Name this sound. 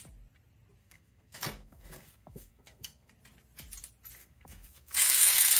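power ratchet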